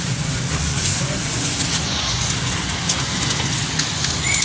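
Steady low engine and road rumble heard from inside a moving passenger jeepney's cabin, with a few light rattles and clicks.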